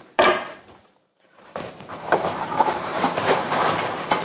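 Kitchen work noises: a sharp knock about half a second in, then after a short lull a continuous rustling with many small clicks and clatters.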